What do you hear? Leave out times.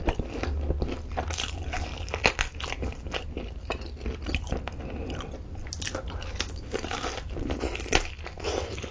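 Close-miked eating of a yangnyeom-sauced fried chicken drumstick: repeated crunchy bites and chewing, with clicking, crackly mouth sounds.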